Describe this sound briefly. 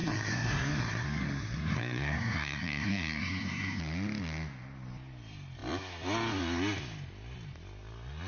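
Motocross dirt bike engine revving hard as the bike rides the track, its pitch rising and falling again and again with throttle and gear changes.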